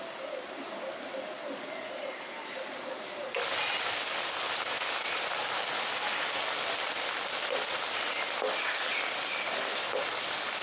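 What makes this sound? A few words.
deep frying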